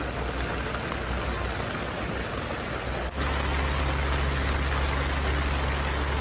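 Heavy rain pouring down in a dense, steady hiss over a constant low rumble, broken by a brief sudden drop about three seconds in.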